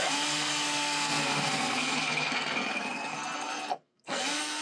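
Cordless drill boring a hole straight through a wooden drawer bottom and the drawer front glued beneath it. The motor spins up quickly and runs steadily for about four seconds. It stops briefly, then spins up again for another run.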